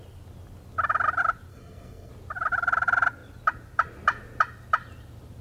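A wild turkey gobbling twice, about a second and a half apart, each a rattling call, followed by five short, sharp call notes in quick succession.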